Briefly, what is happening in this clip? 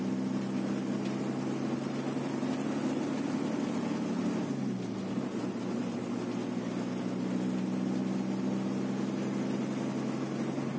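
MSRTC bus's diesel engine running steadily under way, heard from inside the cabin as a steady drone.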